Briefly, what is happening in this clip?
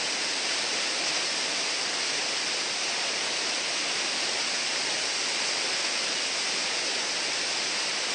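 Whitewater rushing through a river hole.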